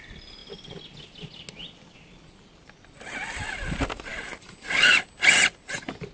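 Birds chirp faintly at first. From about three seconds in, the RGT 136100 V3 RC rock crawler's small electric motor and drivetrain run with a thin high whine as it crawls over wet rocks. Near the end come two loud, harsh bursts.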